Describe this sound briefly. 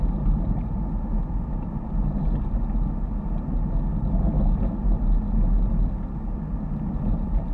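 Car interior noise while driving: a steady engine drone with tyre and road rumble, heard inside the cabin.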